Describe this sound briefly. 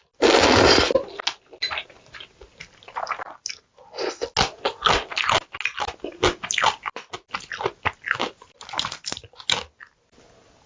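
Close-miked eating sounds.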